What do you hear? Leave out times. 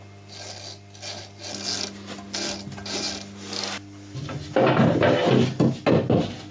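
An MDF panel being handled against the saw cabinet: soft scraping first.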